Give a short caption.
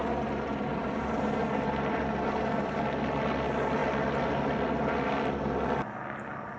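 Helicopter in flight, its rotor and turbine running with a loud, steady many-toned whine.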